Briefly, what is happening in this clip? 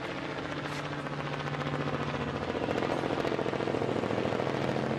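Light helicopter flying overhead, its rapid rotor beat steadily growing louder.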